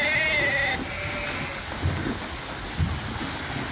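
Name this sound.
sheep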